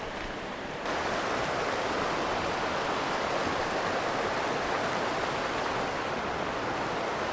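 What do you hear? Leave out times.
Shallow rocky creek rushing over stones, a steady water noise that jumps in level at each cut.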